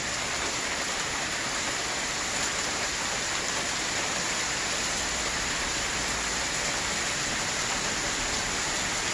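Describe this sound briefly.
Heavy rain falling steadily on pavement and parked cars, a constant even hiss with no let-up.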